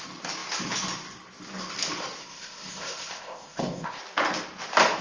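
Plastic packaging rustling and crinkling as it is torn open by hand, with several sharper crackles, the loudest near the end.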